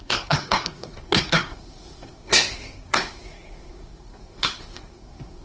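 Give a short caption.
Go Pop! Colorio silicone push-pop fidget toy, its bubbles pressed in with a finger one after another. About a dozen sharp pops come in quick runs of two or three.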